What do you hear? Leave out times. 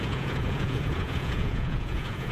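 Massey Ferguson 87 combine harvester at work threshing barley: its engine runs steadily under load beneath the dense, even noise of the threshing machinery.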